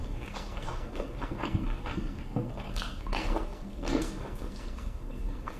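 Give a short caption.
Close-up mouth sounds of eating noodles wrapped in a thin flatbread.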